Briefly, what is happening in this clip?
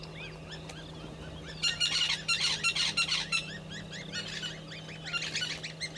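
Blacksmith lapwings calling.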